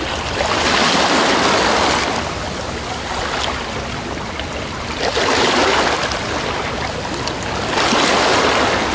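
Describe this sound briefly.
Gentle sea waves washing onto a shore: about eight swells, each building and fading, with a steady wash of water between them.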